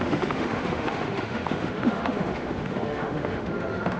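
Footsteps of a group of runners on a dirt track, scattered and overlapping, with people talking in the background.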